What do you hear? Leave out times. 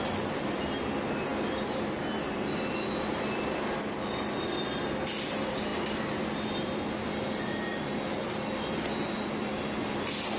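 Plywood veneer roller dryer running: a steady mechanical drone with a constant low hum, broken by about five short clanks.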